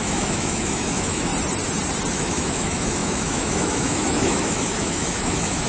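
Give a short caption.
Waterfall.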